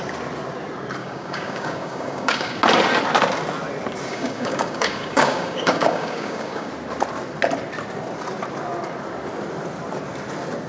Carrer de Joaquín Costa, Barcelona, Espagne - Barcelone - MACBA -skaters
Barcelone - MACBA (Musée d'Art Contemporain de Barcelone)
L'esplanade du musée est un paradis (ou un enfer son leur niveau) des skaters espagnols.
Ambiance fin de journée.
ZOOM F3 + AKG 451B
Catalunya, España, July 2022